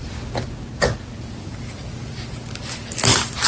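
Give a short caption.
Hands handling plastic piping bags and clay, making crinkling and crackling plastic sounds.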